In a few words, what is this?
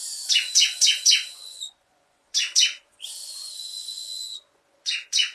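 prinia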